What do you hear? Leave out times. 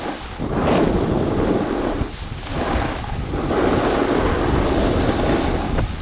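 Wind buffeting the microphone: a loud, rumbling rush that swells and dips in gusts.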